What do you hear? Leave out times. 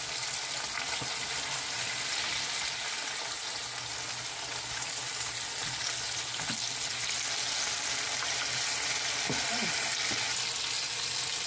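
Flour-breaded cauliflower pieces frying in hot oil in a pan: a steady sizzle, with a few light taps of the spatula and wooden turner as the pieces are turned.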